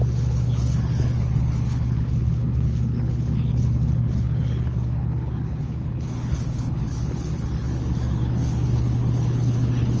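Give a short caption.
A steady low mechanical drone, unchanging in pitch.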